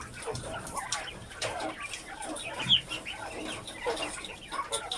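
A caged flock of white giant Japanese quail making many short chirps and soft clucking calls, with scattered light clicks. One sharp high chirp about three seconds in is the loudest sound.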